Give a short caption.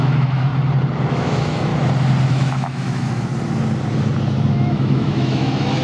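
Cars pulling away and driving past one after another. The engines rev up and down, their pitch rising and falling several times.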